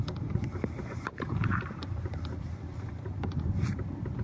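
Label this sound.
wind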